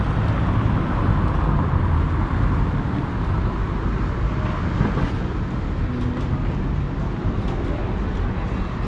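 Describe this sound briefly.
Road traffic.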